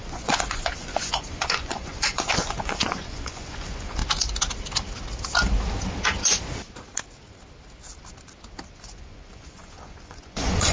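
Clear plastic bag crinkling and crackling as a pocket-watch-style trench watch is handled inside it, with a run of small sharp clicks, the loudest about two-thirds of the way in. The sound then stops for about four seconds, and a faint click comes near the end.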